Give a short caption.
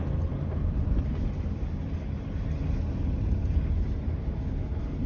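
In-cab driving noise from an Ashok Leyland Dost Smart light diesel pickup at low speed on a rough unpaved road: a steady rumble of engine and road with rattling.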